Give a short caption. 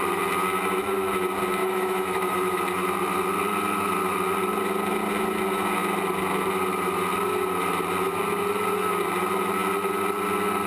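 Tricopter's motors and propellers whining steadily in flight, picked up by the onboard camera, the pitch wavering slightly with throttle.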